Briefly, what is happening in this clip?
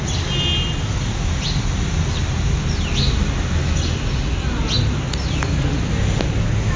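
Birds chirping.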